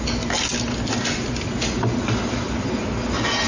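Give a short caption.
Steady hum of a busy fast-food restaurant, with a few sharp clinks and knocks of tableware.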